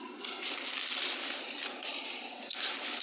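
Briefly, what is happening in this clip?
Plastic bags crinkling and rustling as they are handled.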